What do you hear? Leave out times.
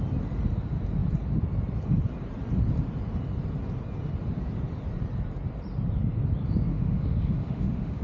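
Airflow buffeting the camera's microphone during tandem paraglider flight: a steady low rumble that swells and eases.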